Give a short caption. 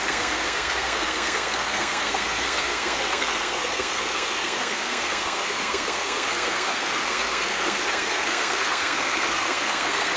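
Mountain stream rushing down rocky cascades.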